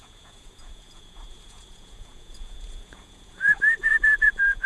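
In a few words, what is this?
dog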